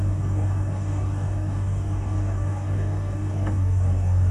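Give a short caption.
LP-gas engine of a 2006 Combilift C6000 multidirectional forklift revving up and down as it drives and manoeuvres.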